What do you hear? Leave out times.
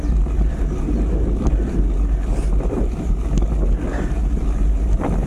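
Wind buffeting the microphone: a steady low rumble under a continuous rushing noise, with a few sharp clicks scattered through.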